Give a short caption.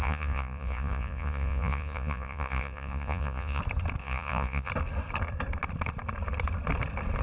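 Mountain bike riding a rough dirt trail, heard from a handlebar-mounted camera: a steady heavy rumble of wind and vibration on the microphone, with the rattle and many small clicks of the bike and tyres over the ground.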